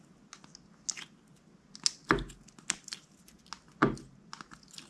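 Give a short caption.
Hands squishing, stretching and folding slime, making irregular sticky pops, clicks and crackles, with a few louder snaps along the way.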